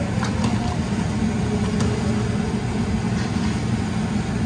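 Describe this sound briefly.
Steady low rumble from the gas stove where a big stainless pot of soup is heating, with a few light clicks of a ladle against the pot as it is stirred.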